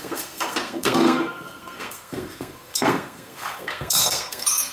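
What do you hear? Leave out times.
Metal hand tools and parts clinking and knocking during work on a motorcycle's front wheel and fork.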